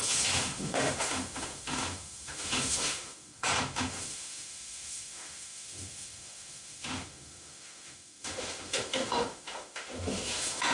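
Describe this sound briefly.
A steel spoon clinks and scrapes against a tawa as a paratha is pressed and turned, with scattered sharp clatters of utensils on the metal griddle.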